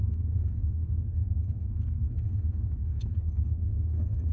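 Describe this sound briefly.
Steady low rumble of a car driving on a gravel road, heard inside the cabin, with scattered small clicks and rattles throughout.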